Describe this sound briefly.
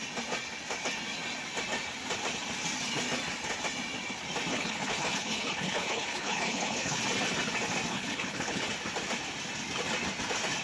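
Passenger coaches of an express train passing close at speed: a steady loud rush with the rapid clatter of wheels over rail joints.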